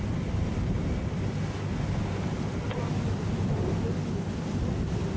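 Wind buffeting the microphone over the steady low rumble of a lake boat underway, with water rushing past the hull.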